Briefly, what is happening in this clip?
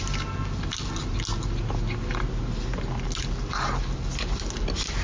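Close-up chewing and crunching of a crisp cookie, with many sharp, irregular crunches over a steady low hum.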